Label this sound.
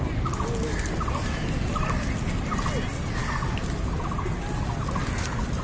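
animal call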